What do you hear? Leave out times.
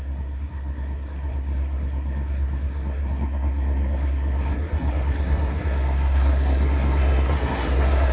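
Freight train passing.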